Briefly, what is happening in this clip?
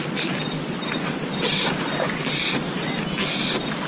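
Insects chirring in a steady high-pitched chorus with a fast, even pulse, under a few faint short noises.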